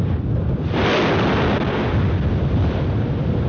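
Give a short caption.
Strombolian eruption of Yasur volcano: a loud, continuous rush of noise as lava spatter is blasted from the vent, with wind buffeting the microphone.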